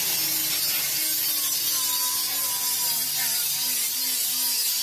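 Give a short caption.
An electric power tool running steadily with a high hiss.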